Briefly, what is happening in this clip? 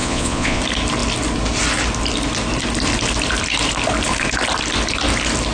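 Marinated chicken sizzling and crackling over a charcoal grill.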